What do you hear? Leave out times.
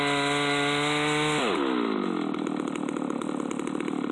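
Chainsaw in a chainsaw mill running at full throttle, ripping a poplar log lengthwise into boards about 1.5 inches thick; under load the engine note wavers slightly.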